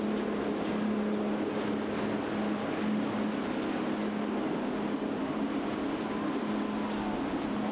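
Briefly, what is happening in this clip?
Twin outboard engines of a center-console boat running at speed through choppy water: a steady engine drone over the rush of spray.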